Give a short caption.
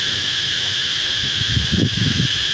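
Steady, high insect chorus droning without a break. A few soft water splashes come from macaques moving in the water later on.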